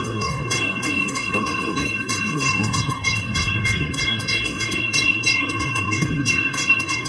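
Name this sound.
train, crossing bell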